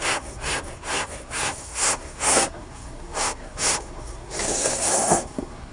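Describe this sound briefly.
Close-up eating sounds: a person chewing and slurping spicy noodles and rice cakes, with chopsticks clicking against a glass dish.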